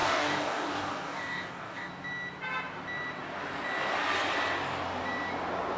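A multimeter's continuity buzzer chirps in short, broken high beeps as its probes touch a phone circuit board during a check for a short circuit. A hiss swells and fades behind it.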